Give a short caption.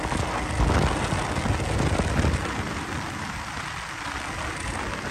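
Snowmobile running at speed over packed snow.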